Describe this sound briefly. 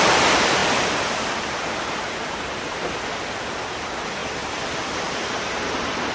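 A steady rushing noise with no tune or voice.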